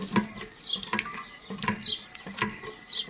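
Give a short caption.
Thin stream of water splashing onto a wet, muddy path.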